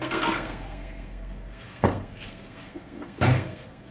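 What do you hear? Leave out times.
Dishes clattering at a self-serve soup warmer.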